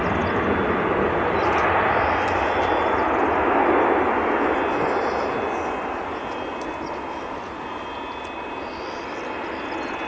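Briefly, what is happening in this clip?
Dassault Falcon 900EX's three Honeywell TFE731-60 turbofans running at taxi power, a steady jet noise with a high whine.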